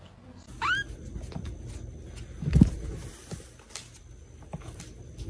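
A kitten gives one short, high, rising mew about half a second in. A little later comes a dull thump, the loudest sound, with faint small knocks around it.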